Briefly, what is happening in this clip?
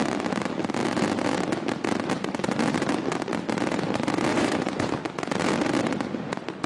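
Aerial fireworks shells from a Bruscella Fireworks display bursting in a dense, continuous barrage of booms and crackling reports.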